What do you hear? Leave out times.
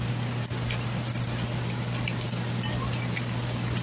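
A cat licking and chewing wet food from a glass plate: faint, irregular small wet clicks and smacks, over a steady low hum.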